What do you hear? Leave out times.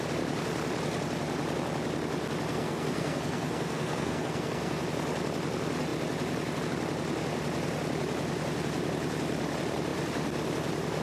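Grumman TBM-3E Avenger's Wright R-2600 twin-row radial engine running steadily at low power on the ground, with the propeller turning.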